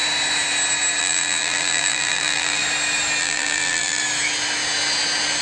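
Hougen HMD 925 magnetic drill running with its power feed engaged: a steady motor whine whose high pitch sags slightly over the few seconds.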